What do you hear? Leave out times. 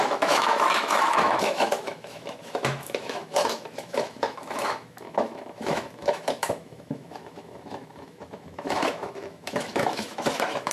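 Stiff clear plastic packaging being cut with scissors and pulled apart, crinkling and crackling irregularly, with a few short pauses.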